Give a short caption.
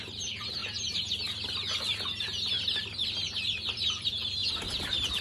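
A flock of young chickens peeping continuously, many short high-pitched calls overlapping into a constant chatter.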